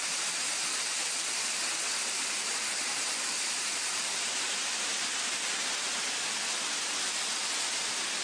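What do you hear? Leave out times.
Heavy rain pouring down, a steady hiss.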